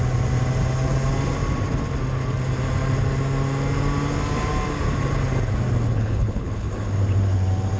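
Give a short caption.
A cadet kart's single-cylinder engine at racing speed, heard from a camera mounted on the kart. Its pitch climbs steadily along the straights and drops sharply into the corners, again and again, over steady rushing noise.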